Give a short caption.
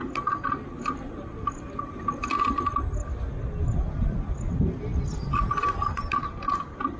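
Bicycle clicking and rattling as it rolls: a fast, irregular run of small metallic ticks with a ringing tone.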